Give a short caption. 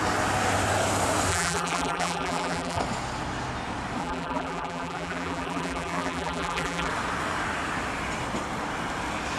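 Passenger train horns sounding four blasts over a steady rumble of trains and traffic.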